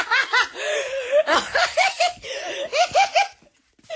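A woman laughing hard in a quick string of high-pitched ha-ha's, breaking off abruptly near the end.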